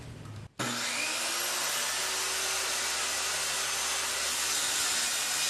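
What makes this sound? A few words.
table saw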